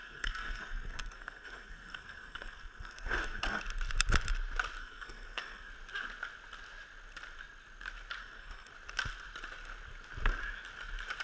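Inline hockey play heard close up: inline skate wheels rolling and whirring on the court, with sharp clacks of sticks and puck throughout and heavier knocks about four seconds in and near the end.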